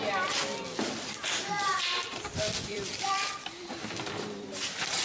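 Adults and children chattering at once, with no clear words. There are brief rustling noises as gift wrap and tissue paper are handled.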